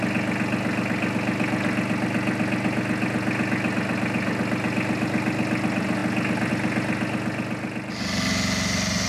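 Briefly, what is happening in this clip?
Tractor engine running steadily with a regular pulsing beat.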